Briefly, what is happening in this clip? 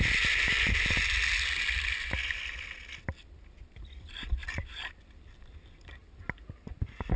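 Longboard urethane wheels rolling fast on asphalt with a steady hum and repeated low thumps.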